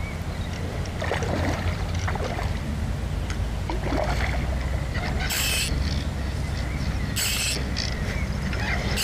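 Wind rumbling on a head-mounted camera's microphone, with three short hissing rushes about five and a half, seven and a half and nine seconds in while a hooked carp is being played on a bent rod.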